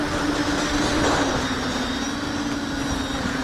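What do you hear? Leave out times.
QAV400 quadcopter's electric motors and propellers heard from its onboard camera.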